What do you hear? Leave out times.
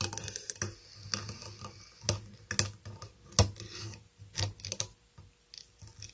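Irregular light clicks and soft taps from hands working a wire whip-finish tool around the thread at a fly-tying vise, tying off the fly's head.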